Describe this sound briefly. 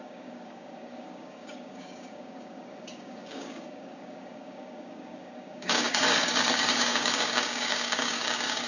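Wire-feed welder laying a weld.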